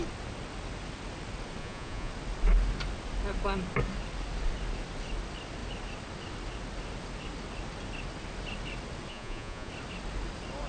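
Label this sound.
ambience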